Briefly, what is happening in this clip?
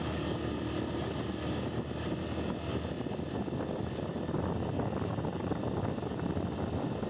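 Honda CG Titan 125 KSE's single-cylinder four-stroke engine running steadily under way, mixed with a constant rush of wind over the handlebar-mounted phone's microphone.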